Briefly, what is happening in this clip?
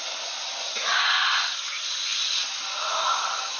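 Bathroom tap running steadily into a sink while foam is rinsed off a face, with a few louder splashes.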